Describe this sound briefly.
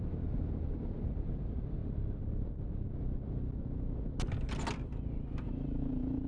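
KTM LC4 Enduro's single-cylinder four-stroke engine running steadily under way, with its pitch shifting as the throttle changes, over wind and road noise.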